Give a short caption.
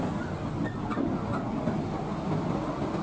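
Heavy road traffic passing close: a Hino container truck's diesel engine and tyres run by with motorcycles and a van. It is a steady, dense rumble with no breaks.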